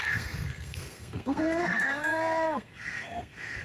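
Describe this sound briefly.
Crows cawing repeatedly in the background.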